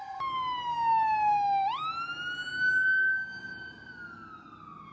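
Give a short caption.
Emergency vehicle sirens from passing ambulances and a fire truck.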